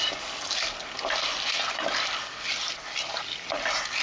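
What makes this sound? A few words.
blender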